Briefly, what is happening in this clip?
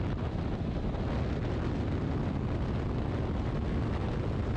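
Honda CB650R inline-four motorcycle engine running steadily on the move, mixed with heavy wind noise on the microphone.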